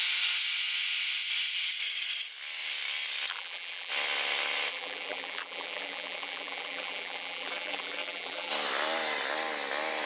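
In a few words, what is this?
sawmill engine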